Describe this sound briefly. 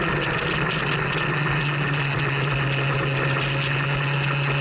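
Motorcycle engine running steadily at cruising speed under wind and road noise.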